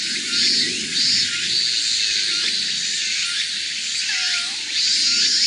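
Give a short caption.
Chorus of cicadas shrilling in quick pulsing phrases that now and then run together into a steady buzz.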